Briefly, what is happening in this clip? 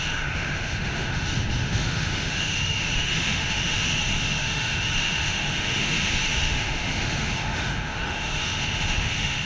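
Wind buffeting a head-mounted camera's microphone in gusts, over a steady mechanical hum like a running engine.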